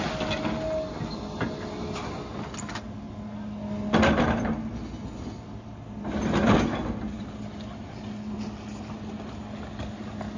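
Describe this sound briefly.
John Deere excavator running with a steady low hum while its grapple works a pile of wooden demolition debris.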